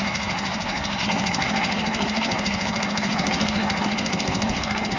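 Engine-driven sago grating machine (mesin parut) running steadily with a fast, even pulse as it rasps sago pith.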